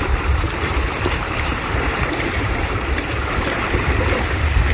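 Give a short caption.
Small waves washing steadily over a rocky shoreline, with wind buffeting the microphone.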